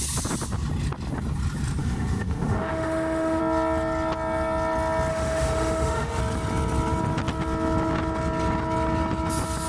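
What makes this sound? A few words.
locomotive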